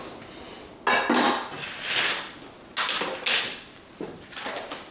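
Kitchen things being moved and set down on a worktop: a few sudden knocks and clatters, the loudest about a second in and twice around three seconds, with lighter ones between.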